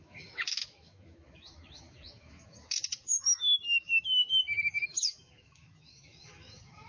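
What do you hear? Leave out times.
Brown-chested jungle flycatcher singing in repeated phrases of sharp ticks and falling whistled notes, with short pauses between phrases.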